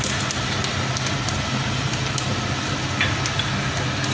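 Cumin seeds, black peppercorns and curry leaves sizzling in hot oil in a karahi, with scattered small pops and crackles, over a steady low hum.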